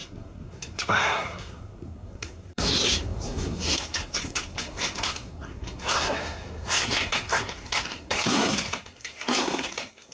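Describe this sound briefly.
STIHL MS180C two-stroke chainsaw being pull-started with several separate pulls of the starter cord.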